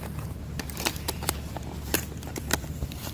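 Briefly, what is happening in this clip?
Cardboard and plastic toy packaging being handled and torn open, with irregular sharp crinkles and tears, over a steady low hum.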